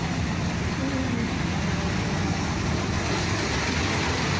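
Steady rumble of a small dragon-themed fairground roller coaster's cars running along their track.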